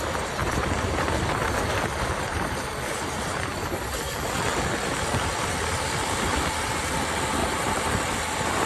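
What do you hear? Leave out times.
Crawler bulldozer's diesel engine working under load while its steel tracks clatter as it pushes dirt.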